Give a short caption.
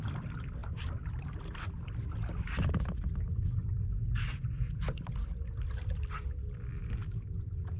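Kayak paddling on calm water: paddle blades dipping and water splashing and lapping against the plastic hull in short irregular splashes, over a low wind rumble on the microphone.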